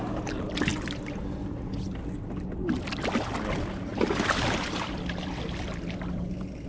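A boat's motor humming steadily, with water sloshing and splashing against the boat, loudest about three and a half to four and a half seconds in.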